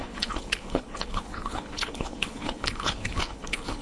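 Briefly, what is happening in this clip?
Close-miked biting and chewing of spicy cold-dressed boneless chicken feet: a steady run of crunches and mouth clicks.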